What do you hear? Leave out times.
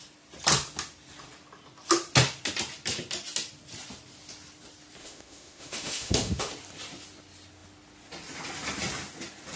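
Crow bathing in basins of water.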